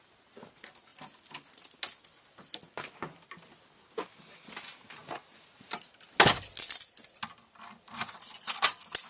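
A bunch of keys jangling amid handling clicks and knocks, with one heavy thud a little past halfway; the jingling is densest near the end.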